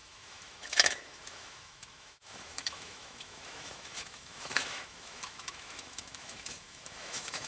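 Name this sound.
campfire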